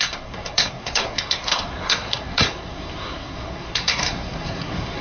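Irregular sharp metallic clicks and taps, about eight in all, from handling the metal parts of a Petromax HK500 kerosene pressure lantern that has just been taken apart and reassembled.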